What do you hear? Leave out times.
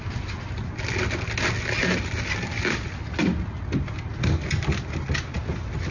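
Bagged ice being emptied from plastic bags into a plastic drum nearly full of water: ice cubes rattling and splashing, plastic bags crinkling.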